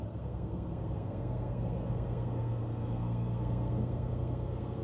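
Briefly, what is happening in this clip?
Heavy truck's diesel engine running steadily as the semi pulls slowly through a yard, heard from inside the cab.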